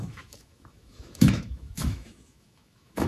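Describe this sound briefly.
A string of irregular knocks and short thuds.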